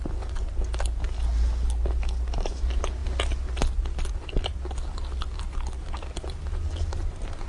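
Close-miked biting and chewing of flaky molten-custard pastries, with many short crisp crackles from the flaky crust, over a low steady hum.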